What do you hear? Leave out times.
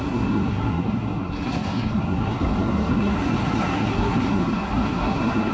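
Air rushing over the canopy and airframe of a Swift S-1 aerobatic glider during aerobatic manoeuvres, rising and falling with airspeed.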